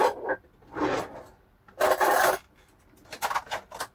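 Hands rummaging and handling a small item: irregular rustling and scraping, in short bursts, the loudest about two seconds in.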